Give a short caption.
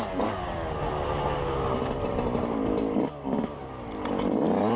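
2005 Yamaha YZ125's 125cc two-stroke single-cylinder engine revving hard under race load, its pitch climbing and falling over and over with throttle changes and gear shifts.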